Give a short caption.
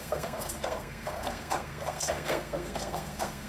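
A halved citrus fruit being twisted and pressed on a plastic hand juicer's reamer.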